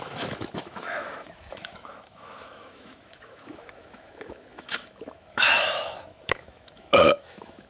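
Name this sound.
burp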